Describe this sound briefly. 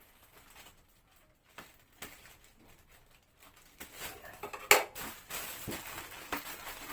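Clear plastic wrapping crinkling and crackling as it is handled and pulled open, with many sharp crackles.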